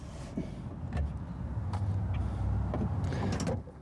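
Handling noises as a coiled water hose is pushed into a pop-up camper's exterior storage compartment: a few sharp knocks and a low rumbling scrape, ending with a couple of louder knocks near the end.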